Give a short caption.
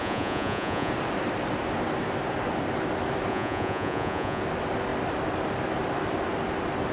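Thalys TGV high-speed train standing at the platform with its onboard equipment running: a steady drone with a constant hum, echoing in the station hall.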